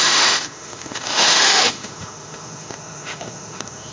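Velcro strips ripping apart as a motorcycle seat is pulled off: a short rip at once, then a longer one about a second later.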